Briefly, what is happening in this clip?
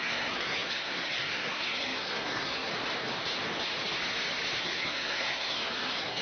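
Heavy hail falling: a loud, dense, steady noise of hailstones pelting down.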